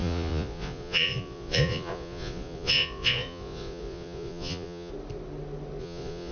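After about a second of steady rushing noise that cuts off, cinnamon sticks and star anise are dropped into an empty glass pitcher: four sharp clinks against the glass, each with a short ring. A faint soft tap follows as grated ginger goes in, over a low room hum.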